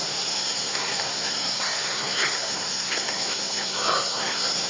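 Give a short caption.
Steady, high-pitched chorus of insects, a continuous buzz that does not change.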